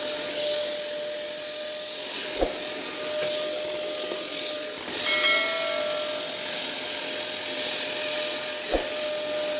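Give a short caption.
Inalsa Stark canister vacuum cleaner just switched on: the motor spins up and settles into a steady high whine with a rush of air, test-run after repair.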